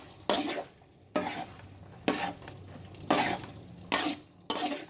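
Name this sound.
stirring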